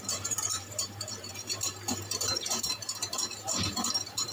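Wire whisk beating curd in a glass bowl: faint, quick, irregular ticks as the wires strike the glass.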